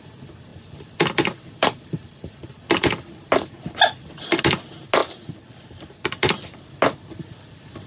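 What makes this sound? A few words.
die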